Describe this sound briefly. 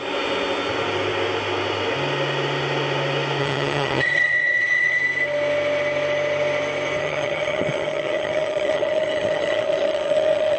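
Tormach 1100 CNC mill spindle turning an acetal bar against a fixed turning tool: a steady high-pitched spindle whine over the hiss of the cut.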